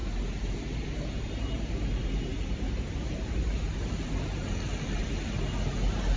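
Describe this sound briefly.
Steady city street traffic: the low rumble and tyre hiss of passing vehicles.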